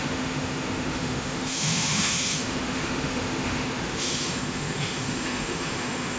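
HIPS sheet extrusion line machinery running with a steady hum. A loud hiss comes in about a second in and lasts about a second, and a steady high hiss starts about four seconds in.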